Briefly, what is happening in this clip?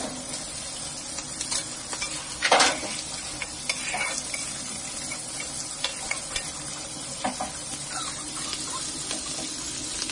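Metal utensils clinking and knocking against an aluminium cooking pot of potato curry, scattered clanks with stirring.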